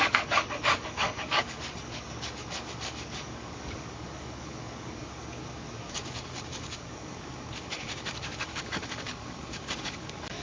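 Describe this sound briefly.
Orange peel being grated on a small flat metal hand grater.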